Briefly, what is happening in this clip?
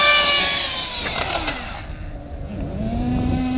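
Redcat Racing Twister LT 1:8-scale RC car's two-stroke nitro engine running as the car is driven, its pitch climbing and falling over and over as it speeds up, passes and slows.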